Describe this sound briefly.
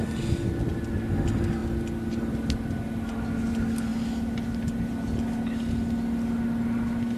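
Piston engine and propeller of an aerobatic aircraft in flight overhead, a steady drone that holds one pitch.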